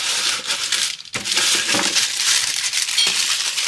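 Plastic packaging crinkling and rustling as a wrapped part is pulled out of a cardboard box, a dense run of crackles with a short break a little after a second in.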